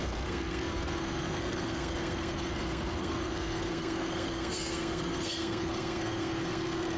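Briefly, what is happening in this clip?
Electric commuter train heard from inside the driver's cab.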